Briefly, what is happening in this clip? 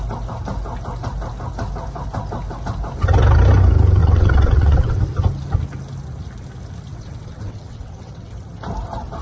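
A 1998 Stingray boat's MerCruiser sterndrive engine is cold-started after winter storage.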